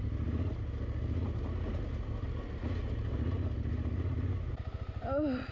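Yamaha Ténéré 700's parallel-twin engine pulling at low revs over rocky trail. About four and a half seconds in, the throttle eases and it settles to a slow, even chug, its separate firing pulses plain.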